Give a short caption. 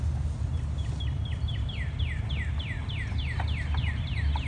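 Half-inch-drive ratchet clicking in several quick runs as it turns a 1-1/16 inch deep socket, loosening the oil pressure sensor on a Toyota 1MZ-FE V6. A steady low rumble sits underneath.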